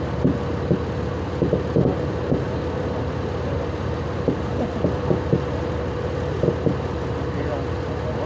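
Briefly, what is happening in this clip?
Fireworks going off, with irregular pops and bangs that come in spells over a steady hum.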